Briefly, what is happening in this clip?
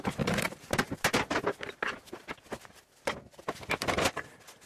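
Hammer blows knocking the joints of an old oak TV stand apart.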